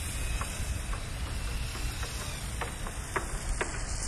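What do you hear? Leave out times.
Wind buffeting the microphone in a steady low rumble.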